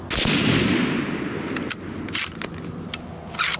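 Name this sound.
rifle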